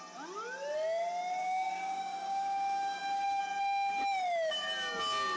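Fire engine siren wailing as the truck approaches. It rises in pitch about half a second in, holds steady for several seconds and gets louder, then falls in pitch near the end.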